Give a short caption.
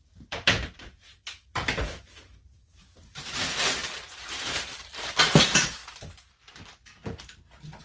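Rummaging in a plastic tote of spare parts: a few knocks of parts being moved.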